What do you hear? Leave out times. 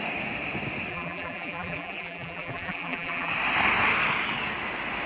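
Electric trams running on street tracks.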